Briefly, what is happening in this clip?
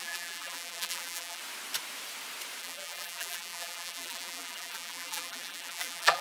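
A blade chopping wood.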